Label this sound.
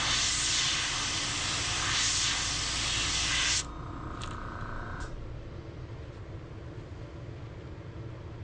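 airbrush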